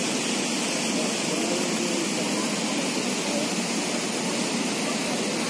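Steady rush of the Athirapally waterfall, an even, unbroken noise of falling water.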